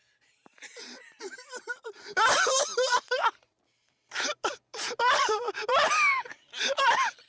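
A person laughing hard, with no words, in several loud bursts broken by short pauses for breath.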